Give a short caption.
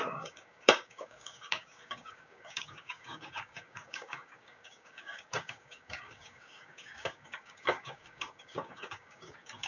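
Irregular light clicks and taps from a wooden Dutch wall clock case and its movement being handled and worked loose.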